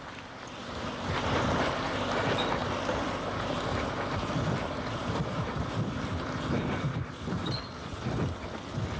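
Wind and rubbing noise on a microphone worn by a man jogging. A rough, uneven rumble builds up about a second in and stays loud.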